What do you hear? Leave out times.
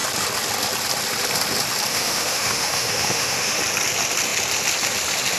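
Small waterfall pouring over rocks: a steady, unbroken rush of falling water.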